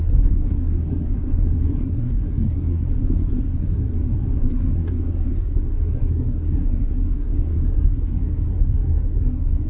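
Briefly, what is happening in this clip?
Car being driven: a steady low rumble of road and engine noise.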